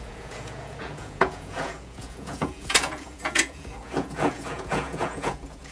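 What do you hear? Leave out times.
A wooden disc blank being handled and screwed onto the faceplate and spindle of a small wood lathe: irregular knocks, clicks and scraping of wood against metal.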